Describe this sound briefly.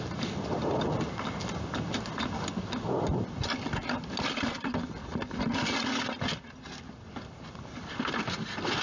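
Scrap metal clinking and rattling in a bucket as it is carried and loaded into a car's cargo area, with a steady run of small knocks and clatters.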